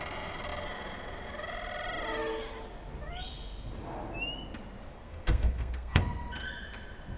Poznań, downtown, imperial castle, coatroom in a stairwell - door solo
while waiting for company, i performed a short solo :) with the door of a coatroom, interesting acoustics of the stairwell
Poznań, Poland, September 2010